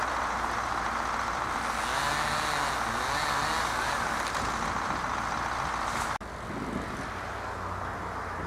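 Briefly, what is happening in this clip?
Engine of a truck-mounted aerial lift running steadily.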